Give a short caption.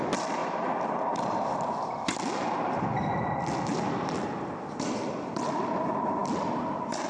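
Racquetball being struck and hitting the court walls and floor.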